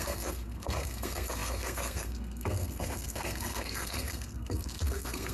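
Wooden spoon stirring spaghetti through a thick, creamy sauce with grated cheese in a nonstick pan: wet, sloppy stirring with a few soft knocks of the spoon against the pan.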